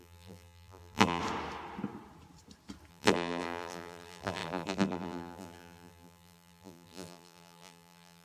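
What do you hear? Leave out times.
Plastic under-engine skid plate being worked off by hand: scattered clicks and knocks as its screws and plastic retainer clips are freed and the panel is handled.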